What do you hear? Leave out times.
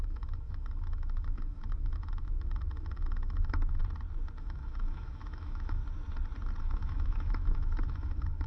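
Low rumble of a car driving on a dirt road.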